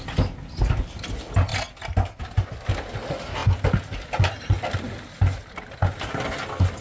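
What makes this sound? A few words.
knocking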